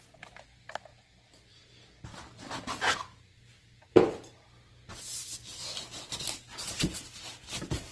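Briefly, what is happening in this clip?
Cardboard box and plastic-wrapped speaker being handled: irregular rustling and scraping of packaging as the speaker is lifted out of its cardboard box and pulp insert.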